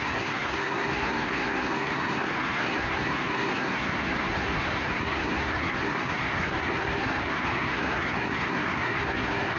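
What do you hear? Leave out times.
Heavy rain falling steadily, a dense continuous hiss.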